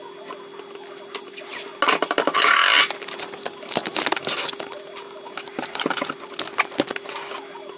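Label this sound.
pencil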